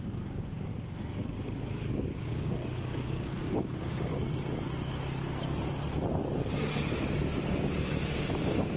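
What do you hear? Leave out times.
Motorcycle engine running at a steady pace.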